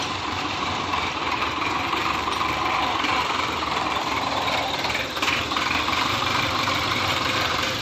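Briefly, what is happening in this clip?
Belarus tractor's diesel engine running steadily as the tractor moves.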